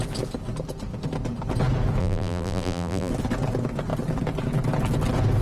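Several horses galloping hard: a dense, continuous run of hoofbeats.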